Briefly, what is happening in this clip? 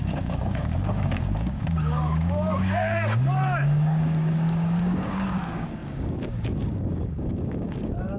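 A stuck car's engine revving hard while its wheels spin in loose sand and gravel.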